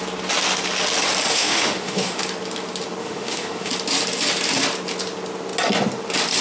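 Salad leaves being handled and laid out for plating: a sharp knock at the start, then two spells of crisp rustling and light clatter, over a faint steady hum.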